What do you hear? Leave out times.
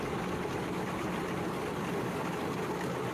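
Kubota rice combine harvester's diesel engine running steadily under load while it cuts and threshes rice, a continuous even engine drone.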